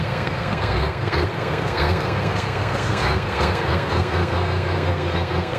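Case IH super stock pulling tractor's diesel engine idling with the tractor standing still: a loud, uneven low rumble.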